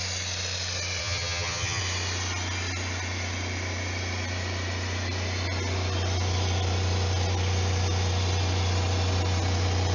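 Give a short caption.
Atlas Copco XAS37 portable air compressor's diesel engine running steadily with a low hum.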